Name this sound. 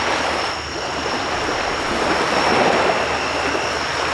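ocean waves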